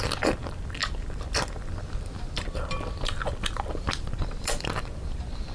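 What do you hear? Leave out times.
Close-miked chewing of a mouthful of curry and rice, with a steady run of short mouth clicks and smacks.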